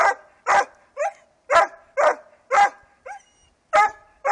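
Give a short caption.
Four-month-old black and tan coonhound pup barking treed at a caged raccoon.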